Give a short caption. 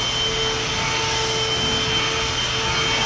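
Steady background hum and hiss with a faint high whine held on a few unchanging pitches. Nothing starts or stops.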